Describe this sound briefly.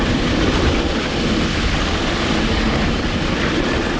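Electric mountain bike ridden along a trail: a steady rumble of tyres over the ground mixed with wind noise. A faint motor whine comes and goes.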